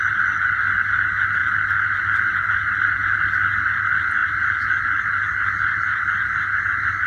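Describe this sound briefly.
A dense, steady chorus of night insects trilling without a break.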